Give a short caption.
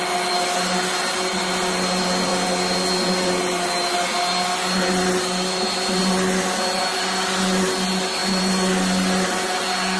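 DeWalt orbital sander running steadily while sanding a band saw's grooved metal table top: a steady motor hum with a thin high whine above it.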